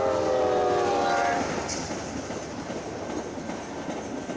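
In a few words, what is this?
passenger train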